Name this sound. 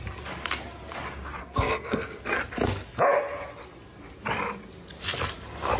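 dog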